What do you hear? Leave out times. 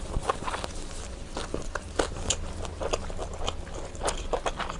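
Close-miked chewing of mayak gimbap, a small seaweed-wrapped rice roll, with many quick, wet mouth clicks and smacks.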